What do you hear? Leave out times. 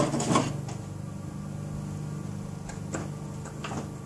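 Irregular clatter and knocks from a homemade train of a wagon, a loaded cart, a covered trailer and a stroller roped together, rattling as it is handled and pulled along the street, over a steady low hum. The clatter comes in scattered bursts.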